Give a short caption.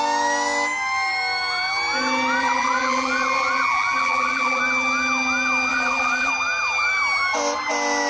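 Fire engine sirens sounding together as the trucks pass.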